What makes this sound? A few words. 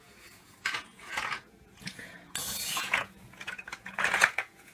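toy blocks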